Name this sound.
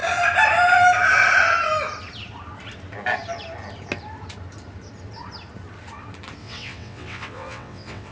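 chicken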